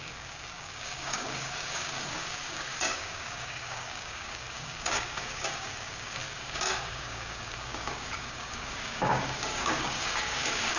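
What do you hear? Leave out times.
Chicken pieces and spice paste sizzling in hot oil in an aluminium kadai, a steady hiss, while a wooden spatula stirs and scrapes them, knocking against the pan in irregular clicks.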